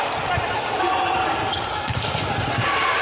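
A volleyball being struck a few times in a rally, sharp smacks about one and a half seconds in, over steady crowd noise in an indoor arena.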